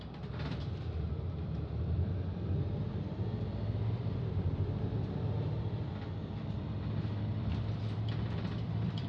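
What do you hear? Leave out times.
Volvo B7RLE bus's six-cylinder diesel engine and drivetrain heard from inside the passenger cabin on the move.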